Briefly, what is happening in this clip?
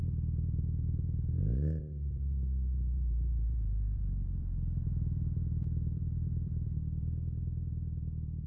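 Alfa Romeo 159 Ti's 1750 TBi turbocharged four-cylinder petrol engine idling through its modified exhaust with aftermarket downpipe, heard at the tailpipes.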